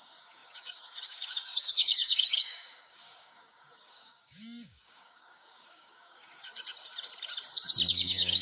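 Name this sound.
birds and insects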